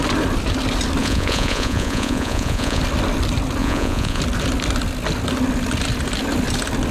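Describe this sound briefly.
Mountain bike riding down a dirt singletrack trail: steady wind rush on the camera microphone and tyre noise on dirt, with frequent short knocks and rattles from the bike over roots and rocks.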